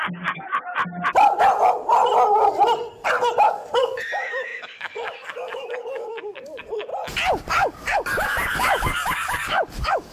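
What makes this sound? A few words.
dog bark recording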